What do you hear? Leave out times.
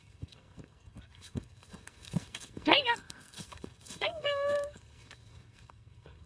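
Irish Terrier puppy scuffling and tugging at a rope on grass: scattered small clicks and rustles.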